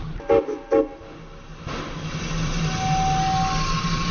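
Whistle of a 1928 Lima Shay geared steam locomotive: two short toots about half a second apart, about half a second in. From about one and a half seconds in, the train's steady running noise follows.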